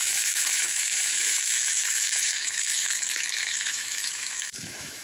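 Steak searing in hot oil in a cast-iron skillet over a wood fire: a loud, steady sizzle that drops sharply about four and a half seconds in, leaving a fainter sizzle.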